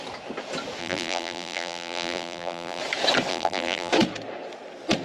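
Two shotgun shots about a second apart near the end, fired at pintails flying in over the decoys, over a steady background of wind noise with a few small knocks and rustles.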